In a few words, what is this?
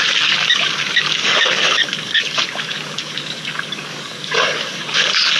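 elephant splashing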